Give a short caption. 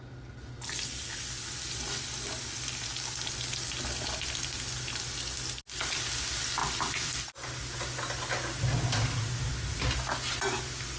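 Wooden spatula scraping and stirring grated coconut as it toasts in a dry frying pan, in a run of short separate strokes.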